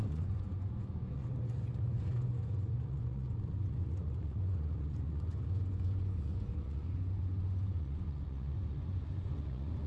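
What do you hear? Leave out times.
Cabin noise inside a taxiing Embraer E175 regional jet: a steady low rumble from its engines and rolling gear, with a faint steady whine.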